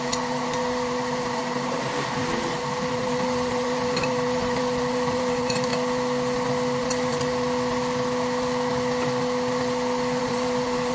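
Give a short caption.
Steady electric-motor hum with a fixed, pitched drone from the CNC router's running equipment while the spindle is stopped, with a few faint metal clicks from spanners on the collet during a bit change.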